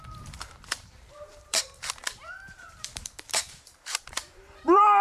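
Airsoft guns firing: about nine sharp, irregular pops spread over a few seconds. A drawn-out shouted voice starts near the end.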